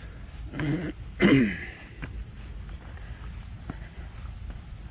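Steady high-pitched chorus of insects buzzing. About half a second in, two short voice sounds break in, the second falling in pitch.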